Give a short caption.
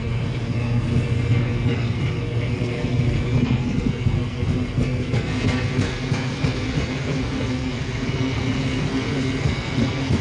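A train running past on the line: a steady mechanical hum.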